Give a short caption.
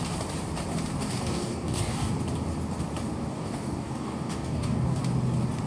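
Cabin noise inside a moving bus: engine and road rumble that swells and fades as the bus speeds up and slows, with rattles and clicks from the body and faint voices in the background.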